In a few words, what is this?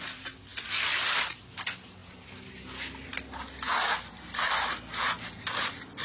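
concrete float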